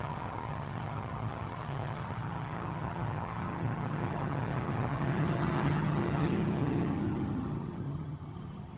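Engine of a small aircraft passing, a steady drone with wind-like rushing noise. It grows louder to a peak about five and a half seconds in, then fades.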